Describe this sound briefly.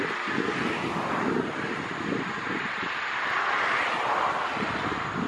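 Twin turboprop engines of a Bombardier Dash 8-200 running as it taxis past, with the propellers whirring over a rough low rumble.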